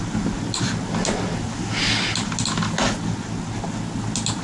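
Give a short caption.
Computer mouse buttons clicking now and then: a scatter of light clicks.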